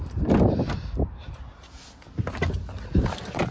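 A person breathing hard and fast in and out through a spirometer mouthpiece during a lung function test, in repeated rapid, forceful breaths.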